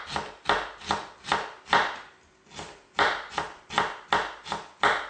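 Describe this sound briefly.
Kitchen knife slicing fresh ginger into thin strips on a plastic cutting board.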